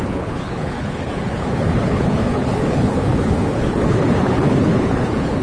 Koto island, Taitung County - sound of the waves
In the beach, Sound of the waves
Zoom H2n MS +XY